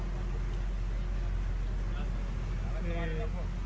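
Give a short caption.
Boat engine running with a steady low drone.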